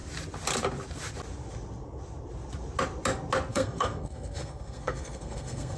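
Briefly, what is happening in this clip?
Hand tools clicking and clinking against the bolts of a Yamaha Grand Axis scooter's drive-belt case cover as the bolts are undone.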